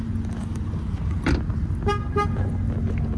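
Car handling sounds over a steady low hum: a sharp knock, then two short tones in quick succession, then a second knock.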